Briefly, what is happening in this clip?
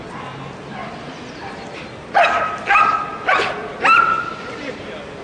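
A dog barking.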